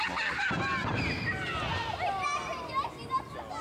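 A crowd of many voices, children among them, talking and calling out over one another, with a dull low boom about a second in.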